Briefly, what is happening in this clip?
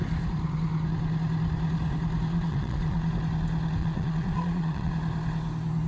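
Fire engine running steadily.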